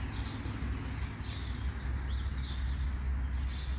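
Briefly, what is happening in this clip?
Outdoor ambience of birds chirping in short, faint calls over a steady low rumble.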